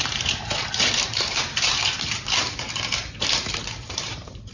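A stack of 1993 Upper Deck baseball cards being flipped through by hand: irregular papery swipes and flicks as one card slides off another.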